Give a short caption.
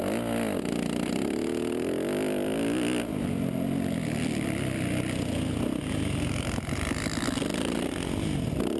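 Dirt bike engine revving hard and falling off again and again as the bike is ridden around a motocross track, heard loud and close from an onboard camera.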